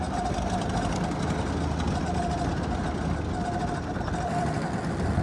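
Several go-karts running on a track, a steady motor drone with a mid-pitched whine that rises in and out.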